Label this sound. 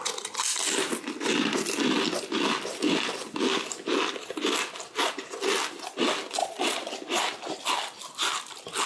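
chewing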